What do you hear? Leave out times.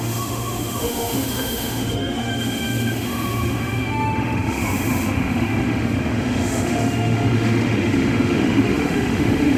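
KRL Commuter Line electric train pulling out of the station, heard from the platform beside it: a steady low hum with several thin whining tones, some sliding slightly upward, growing gradually louder as it picks up speed.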